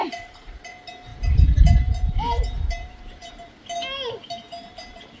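Three short bleats from livestock, bending in pitch, over the faint intermittent tinkling of livestock bells, with a low rumble about one and a half seconds in that is the loudest sound.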